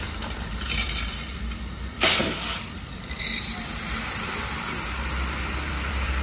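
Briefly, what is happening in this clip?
Rice being washed in a steel bowl in a steel kitchen sink.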